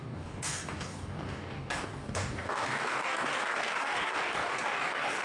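Theatre audience applauding: a few scattered sounds first, then full applause breaking out about two and a half seconds in, cutting off abruptly near the end.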